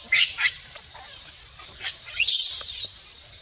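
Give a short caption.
Baby macaque screaming while its mother pins it on its back.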